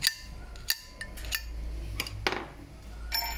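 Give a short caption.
Wheel hub and brake disc spinning on a raised car, the bad wheel bearing grinding with irregular metallic clicks and clinks over a low rumble.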